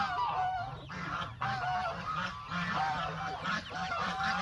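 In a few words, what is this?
poultry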